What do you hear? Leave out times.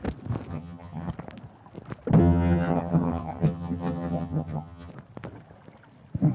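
Muffled water noise heard through a microphone held underwater: irregular swells of bubbling and sloshing with many knocks and clicks.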